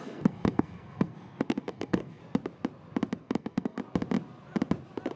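Aerial fireworks crackling and popping: a run of sharp cracks at an irregular pace, several a second, some in quick clusters.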